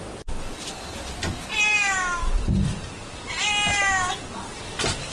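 A domestic cat meowing twice, each call long and falling in pitch, with a third call starting near the end: a cat calling out for its owner's attention. A dull thump comes between the first two calls.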